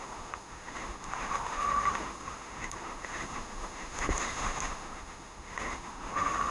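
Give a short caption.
Haibike Sduro electric mountain bike riding fast down a dirt forest trail: tyres running over packed dirt and leaves and the bike rattling.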